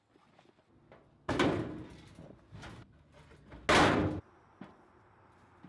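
Loud clanging bangs from an old sheet-metal chicken nesting box being handled: one about one and a half seconds in, then a louder one about four seconds in, with a few lighter knocks between.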